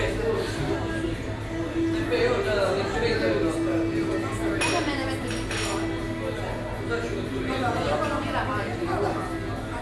milazzo, harbour - cafe bar, early morning
cafe bar in the harbour area, night shifters of all kind are here after a stormy night